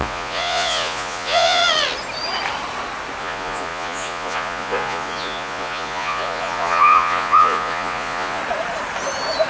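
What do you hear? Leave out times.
Wild birds calling and chirping over steady background noise.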